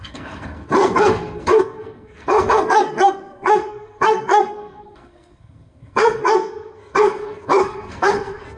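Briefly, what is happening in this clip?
A dog barking repeatedly: sharp, fairly high barks in quick runs of several at a time.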